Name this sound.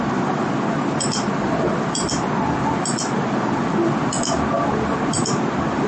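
computer mouse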